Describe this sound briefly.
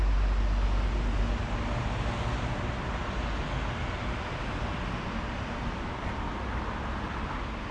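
City street traffic.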